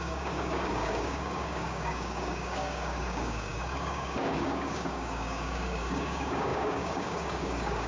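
An engine running steadily at idle under constant background noise, with a few brief louder swells.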